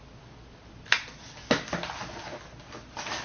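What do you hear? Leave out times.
Plastic hair-styler brush attachments and cardboard packaging being handled: scattered light clicks and knocks.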